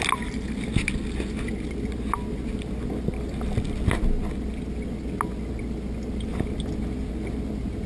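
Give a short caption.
An action camera being dipped into a goldfish tank.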